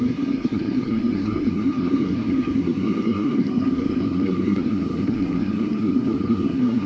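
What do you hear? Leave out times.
Homemade drum furnace running hot with air forced in through a pipe at its base: a loud, steady roar of blower and fire, with a thin steady whine above it.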